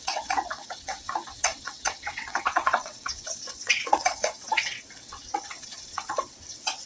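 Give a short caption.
Butter sizzling faintly in a non-stick skillet.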